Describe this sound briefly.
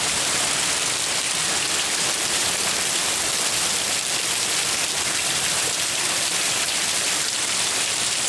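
Heavy thunderstorm rain pouring down as a loud, steady, even hiss.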